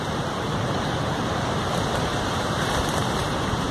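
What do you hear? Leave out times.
Steady rushing noise of wind in the trees and on the microphone.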